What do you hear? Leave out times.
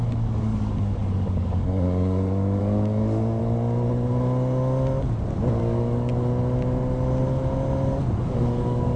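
Suzuki GSX-S1000's inline-four engine pulling hard under acceleration.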